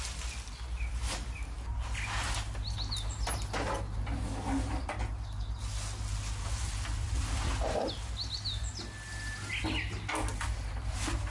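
Plastic drop sheet rustling with soft knocks as a car's bonnet cowl is handled and turned over on it; the loudest knocks come about 7.5 and 9.5 seconds in. A few quick bird chirps sound twice in the background over a steady low hum.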